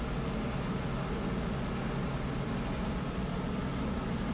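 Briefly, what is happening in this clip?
Wirtgen W1200F cold asphalt milling machine at work, its diesel engine running loud and steady under load as it creeps forward stripping the road surface.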